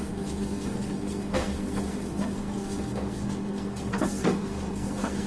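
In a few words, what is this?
cake tin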